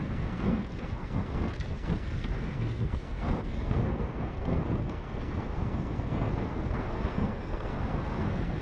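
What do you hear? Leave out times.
Wind buffeting the microphone of a handlebar-mounted action camera on a mountain bike descending a dirt trail, mixed with the rumble of tyres and the rattle of the bike over bumps.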